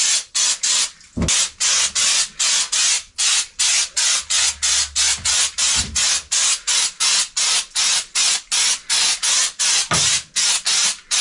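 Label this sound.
spray paint can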